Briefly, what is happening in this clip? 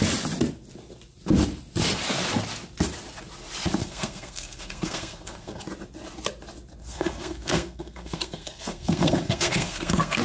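Cardboard boxes being handled and unpacked: rustling and scraping of cardboard, broken by sharp knocks.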